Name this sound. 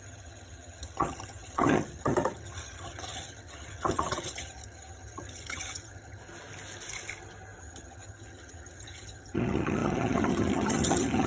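boiling liquid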